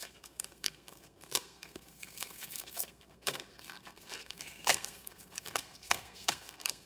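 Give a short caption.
Foil-wrapped trading card packs crinkling and crackling as a stack of them is pulled from the box, fanned through and handled with gloved hands.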